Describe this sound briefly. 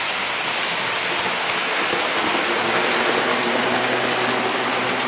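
HO scale model train rolling along its track with an on-board camera, a steady rushing rattle of small wheels on rail with scattered clicks over rail joints and turnouts.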